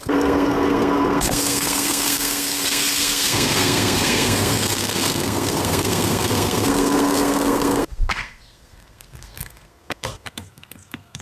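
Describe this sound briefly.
Kitchen food-preparation sounds.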